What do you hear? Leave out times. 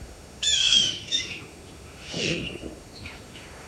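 Several birds calling.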